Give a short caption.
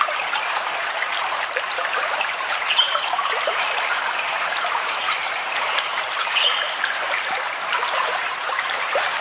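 Steady rush of flowing water, like a trickling stream.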